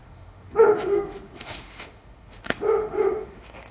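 A dog barking in two quick pairs of short barks, the first about a second in and the second about two seconds later, with paper rustling and a light tap in between as a book page is turned.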